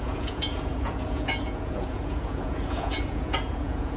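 Knife and fork clicking and scraping against the steak plate while cutting through tough, tendon-laden steak, several light clicks over a steady low room hum.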